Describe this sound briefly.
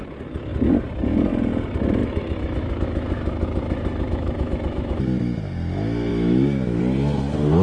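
Husqvarna TX300i two-stroke fuel-injected dirt bike engine revving up and down as the throttle is opened and closed over and over.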